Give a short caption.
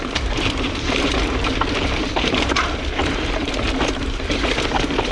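Mountain bike riding down a dirt singletrack, heard from a camera on the bike: wind rumbling on the microphone, tyres rolling over dirt, and chain and frame rattling over bumps.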